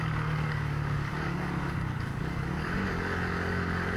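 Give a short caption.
Motorcycle engine running while being ridden.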